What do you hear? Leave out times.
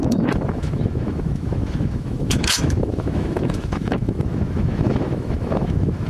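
Steady wind buffeting the microphone, broken by a few sharp 5.56 rifle reports.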